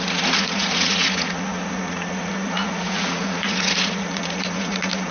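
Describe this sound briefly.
Plastic zipper bag crinkling as chopped toppings are pinched and shaken out of it by hand.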